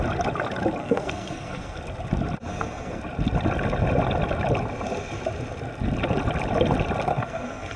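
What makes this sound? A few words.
scuba bubbles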